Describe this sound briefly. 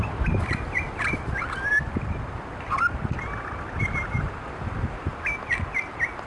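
Spiny-cheeked honeyeater calling: a scattered run of short, high chirping notes, some sliding up or down in pitch, with low thumps underneath.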